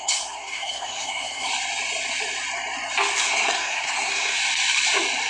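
Sany SY55C mini excavator working in waterlogged peat: a steady hiss of machinery with wet mud sloshing and splattering, growing louder about three seconds in, with a sharp knock near the start.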